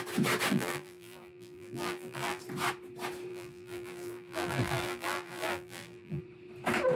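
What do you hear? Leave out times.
A cloth rag rubbing over the painted surface of a foam prop safe, working on a Rub 'n Buff wax finish.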